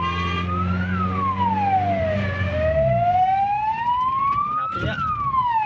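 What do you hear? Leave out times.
Fire truck siren on a slow wail, heard from inside the cab.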